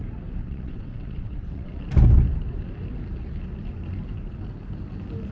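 Street ambience with a steady low rumble, broken by one loud, short thump a little over one and a half seconds in.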